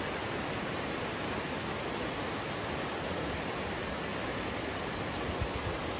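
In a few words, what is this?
rain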